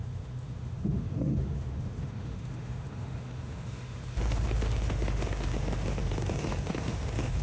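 Rain falling and pattering, with a steady low hum underneath and two short thumps about half a second in. A little over halfway through, it suddenly becomes much louder: dense pattering of drops over a low rumble.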